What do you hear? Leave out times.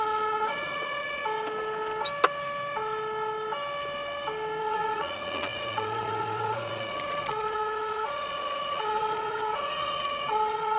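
Two-tone emergency siren of a fire brigade command car, heard from inside the car, alternating steadily between a lower and a higher pitch on an emergency run. Engine and road noise run low underneath.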